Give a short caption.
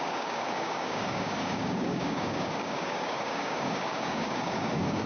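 Steady hiss of a heavy downpour.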